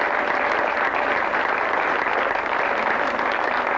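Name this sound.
crowd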